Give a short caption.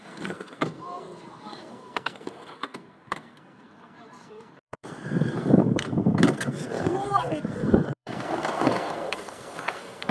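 Skateboards rolling and clacking on wooden ramps and concrete, with sharp board and truck impacts.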